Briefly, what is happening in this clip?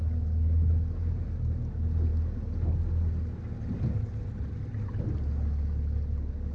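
Fishing boat's engine running at a steady low hum.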